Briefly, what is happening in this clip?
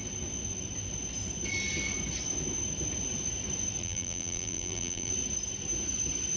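E7 series Shinkansen train running into the platform and slowing to a stop: a steady high-pitched squeal grows louder as it approaches. Sharp clicks come from the wheels passing over the track, and a low rumble runs underneath.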